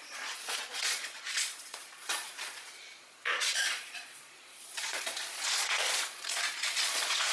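Metal scissors clicking as they snip into a package, followed by cardboard and plastic packaging rustling and crinkling as it is pulled open and handled.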